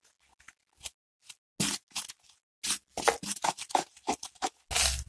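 Plastic spoon stirring flour into a wet dough mix in a plastic bowl: irregular short scrapes and scratches, with a longer, fuller scrape near the end.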